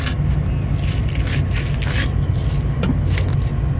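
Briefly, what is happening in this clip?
Steady low engine hum, with scattered short scrapes and clicks of a fillet knife working on a cutting board as cod fillets are trimmed.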